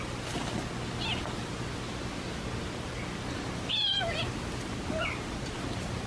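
Kitten giving a short, loud squealing meow that falls in pitch about three and a half seconds in, with a brief fainter call a second later, while being pounced on in a play fight with another kitten.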